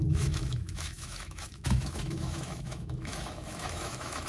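White stuffing paper crinkling and rustling as it is pulled out of a backpack's pocket, with a single sharp thump about two seconds in.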